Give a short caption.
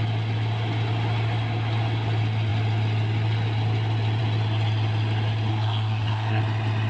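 New Holland 1545 combine harvester running steadily while harvesting rice, its engine and threshing machinery making a constant low drone.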